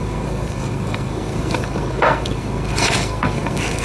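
A person chewing a mouthful of fried food, with a few short sharp mouth noises about one and a half seconds in and again near the end, over a low steady room hum.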